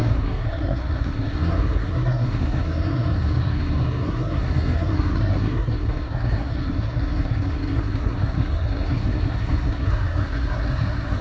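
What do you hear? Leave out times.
Ducati Monster 821's L-twin engine with an Akrapovic exhaust, running at low speed with a steady low rumble.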